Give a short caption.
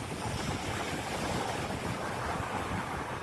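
Ocean surf breaking on a sandy beach, mixed with wind buffeting the microphone.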